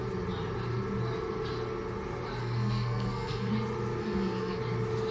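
Electric motor of a floor-mounted TV lift humming steadily as it raises a 130-inch screen up out of the floor, with a short sharp click near the end.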